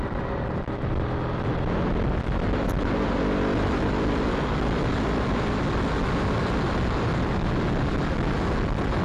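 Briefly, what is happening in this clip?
2010 Triumph Bonneville T100 motorcycle riding at road speed: its parallel-twin engine running under loud, steady wind rush on the microphone.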